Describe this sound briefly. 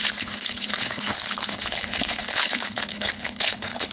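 Thin green plastic film wrapper crinkled and pulled open by hand, giving a dense, irregular run of crackles.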